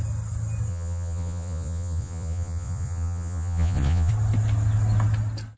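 Outdoor evening ambience: insects trilling steadily on one high note over a steady low hum. A few light taps sound about three and a half seconds in, as a cat paws at a glass door.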